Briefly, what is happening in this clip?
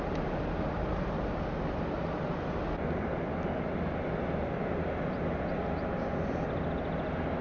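Steady low drone of a tugboat's engine as it works a log boom, with an even wash of outdoor noise.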